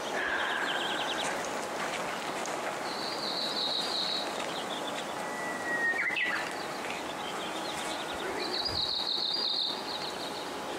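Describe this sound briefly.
Small birds calling: a few short, high, rapid trills.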